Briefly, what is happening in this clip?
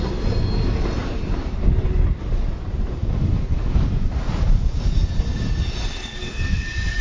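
Freight train boxcars rolling past close by on curved track: a steady low rumble and rattle of steel wheels on rail, with thin high-pitched wheel squeals that come and go, the flanges grinding against the rail on the curve.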